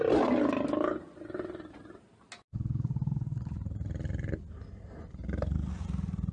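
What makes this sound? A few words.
lion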